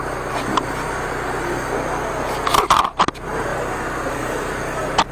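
High-pressure drain jetting machine running steadily: a continuous engine-and-pump hum under the hiss of the water jet, with a few sharp clicks and a brief clatter about two and a half seconds in.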